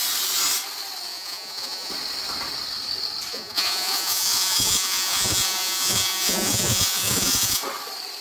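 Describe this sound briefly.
Angle grinder cutting through rectangular mild-steel tube, a harsh high-pitched grinding that comes in long stretches.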